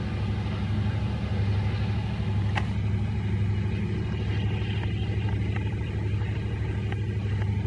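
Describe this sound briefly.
EMD SD70LC diesel-electric locomotive's two-stroke engine running with a steady, pulsing low drone, with a few light clicks.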